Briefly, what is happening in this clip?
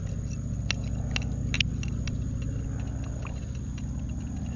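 A steady low rumble under a thin high drone of insects, with scattered small clicks and taps as a hooked smallmouth bass is handled on the line.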